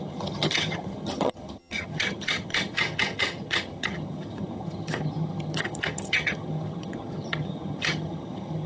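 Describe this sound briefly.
Kitchen knife chopping onion and green capsicum on a wooden chopping board.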